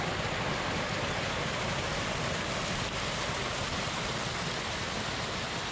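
Mountain stream (nala) tumbling down in a small cascade: a steady, even rush of water.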